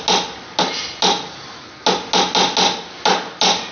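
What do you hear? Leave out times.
A hammer strikes repeatedly on a laminated wooden panel of a small box. First come a few spaced blows.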